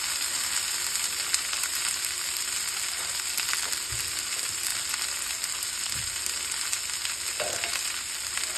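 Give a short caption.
Boiled cowpeas sizzling steadily as they fry in a pan, with faint scrapes and taps from a wooden spatula stirring them.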